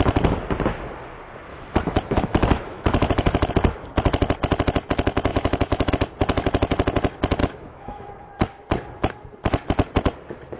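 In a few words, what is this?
paintball marker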